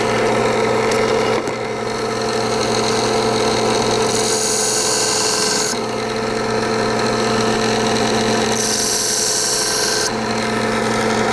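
1x30 belt sander running steadily with a leather strop belt, its electric motor humming, while a knife blade is drawn along the belt to polish a Scandi edge. Two longer passes of the blade add a hiss of about a second and a half each, a few seconds apart.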